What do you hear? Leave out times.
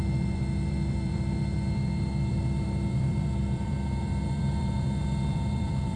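Mi-8 helicopter heard from inside the cabin, its twin turboshaft engines and rotor running steadily as it comes in to land: a loud, heavy low drone with steady high-pitched whining tones over it.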